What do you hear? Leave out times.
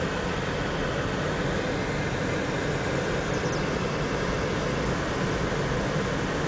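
A car's engine and tyres on paved road heard from inside the cabin while driving at a steady speed: a steady, even rumble that does not change.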